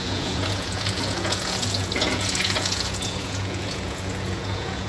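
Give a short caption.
Soft scraping and stirring of a steel spoon scooping cooked pasta out of a steel kadai into a glass bowl, with a few faint scrapes. Under it run a steady low hum and a soft hiss.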